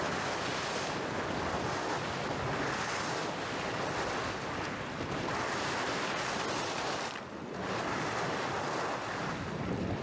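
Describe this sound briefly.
Power-station cooling-water outfall boiling up at the river surface: steady rushing and splashing of water churned by the air pumped out with it, rising and falling irregularly in strength.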